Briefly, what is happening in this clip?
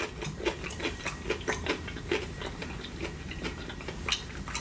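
Close-miked eating.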